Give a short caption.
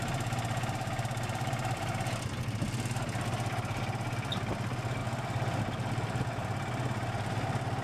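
Motorcycle engine of a Philippine tricycle running steadily under way, heard close from inside the sidecar.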